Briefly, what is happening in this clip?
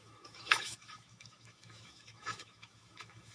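Irregular small drips and splashes of water on a muddy river's surface.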